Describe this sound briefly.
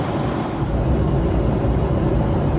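Steady jet airliner cabin noise, the engine and air rush of a Boeing 777-300ER heard from inside.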